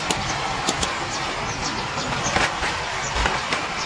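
Handheld gas torch flame hissing steadily, with a few sharp metallic clicks and taps in the first second.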